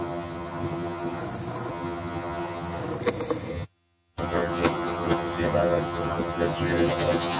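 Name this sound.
insect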